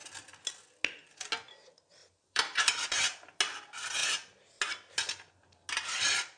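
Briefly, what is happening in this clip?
Metal spoon scraping and clinking against a glass bowl of pani-puri water, in many quick irregular strokes, with quieter gaps now and then.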